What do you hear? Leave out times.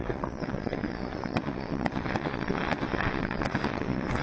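Fireworks and firecrackers going off in great numbers all around, a dense, continuous crackle of bangs and pops.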